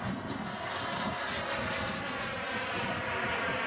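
Frank turbine of a large-scale RC model jet in flight, giving a steady jet rush with a faint whine.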